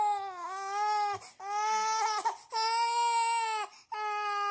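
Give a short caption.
A seven-month-old baby crying in a tantrum.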